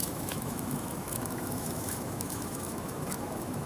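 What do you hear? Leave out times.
A crowd of guinea pigs eating cabbage.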